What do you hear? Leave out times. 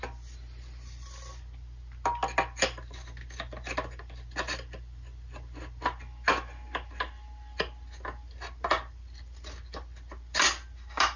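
Parts of an over-under 12-gauge shotgun being handled and fitted together: barrels, forend and receiver clicking and knocking against each other in scattered sharp clicks.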